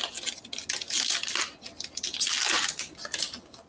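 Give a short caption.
Foil wrapper of a Topps Stadium Club baseball card pack being torn open and crinkled by hand.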